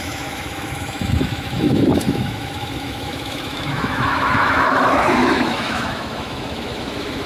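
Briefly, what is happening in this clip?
Motorcycle riding along a highway at speed: steady engine, road and wind noise.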